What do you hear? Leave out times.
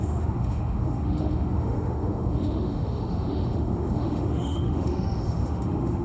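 Backyard birds chirping and calling: many short chirps and whistles throughout.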